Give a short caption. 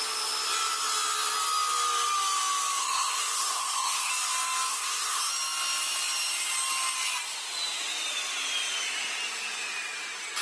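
Corded circular saw cutting across a spruce log, its motor whine sagging as the blade bites into the wood.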